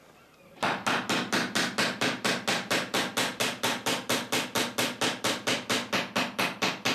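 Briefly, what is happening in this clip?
Small hammer riveting square-shanked copper boat nails over roves on a clinker dinghy's planking.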